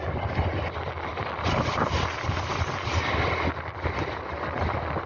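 MEMU electric passenger train running at speed: a steady rumble of wheels on the track, heard from the open doorway.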